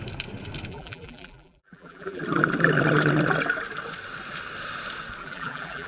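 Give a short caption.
Scuba diver's regulator breathing heard underwater.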